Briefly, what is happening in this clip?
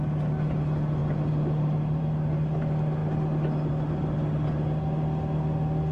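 Kubota mini excavator's diesel engine running steadily under working revs while the bucket digs out a beaver dam, with a faint hydraulic whine over the engine note.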